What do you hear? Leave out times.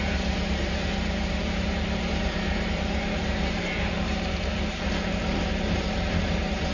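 Wood-turning lathe running steadily, its motor giving a constant low hum.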